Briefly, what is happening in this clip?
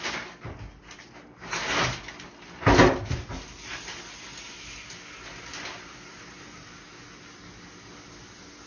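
Kitchen cabinets and dishes being handled.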